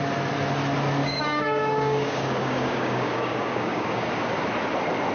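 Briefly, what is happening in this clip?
Diesel locomotive horn sounding in several blasts as the train approaches.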